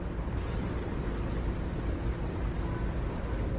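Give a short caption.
Creek water rushing steadily over rocks in a shallow riffle, with a faint steady hum underneath.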